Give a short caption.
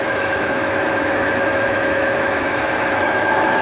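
Dyson DC01 dual-cyclone upright vacuum cleaner running with a steady motor whine as it is pushed over carpet.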